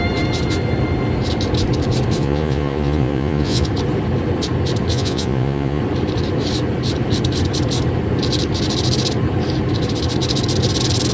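Charcoal scratching across paper in short, irregular strokes, heaviest in the second half.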